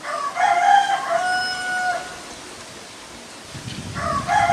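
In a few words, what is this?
rooster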